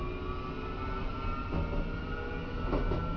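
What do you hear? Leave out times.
JR Shikoku 8600 series electric train heard from inside, accelerating. Its traction motor whine climbs steadily in pitch over a low running rumble.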